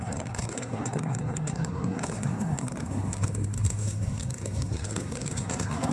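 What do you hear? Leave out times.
Bicycle riding noise: the bike and its loose gear rattling and clicking over the pavement.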